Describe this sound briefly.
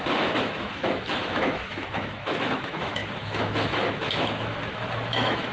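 Eating sounds: chewing and small mouth noises.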